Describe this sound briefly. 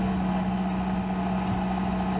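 2000 John Deere 120 excavator's four-cylinder turbo diesel engine running at a steady speed with an even, unchanging hum.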